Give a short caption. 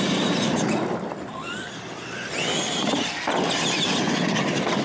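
Radio-controlled retro monster trucks racing on dirt: their electric motors whine up and down with the throttle over steady tyre and gravel noise, with short breaks where the sound cuts.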